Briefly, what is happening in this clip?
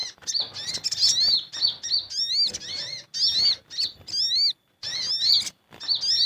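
Sunbird calls from a bird-luring recording that mixes sogon and kolibri ninja calls: fast runs of short, sharp, high chirps, each sweeping upward, broken by brief silent pauses.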